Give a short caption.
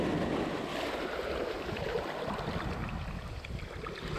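Ocean surf washing over the shallows, with wind buffeting the microphone.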